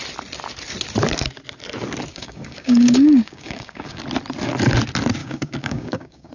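Dry leaves and loose gravel crackling and rustling under a hand working close to the ground around a small mushroom. A short hummed "mm" from a voice comes about three seconds in.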